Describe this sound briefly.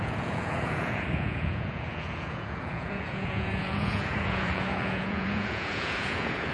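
Steady rushing noise of shallow floodwater running across a desert wadi, mixed with wind on the microphone.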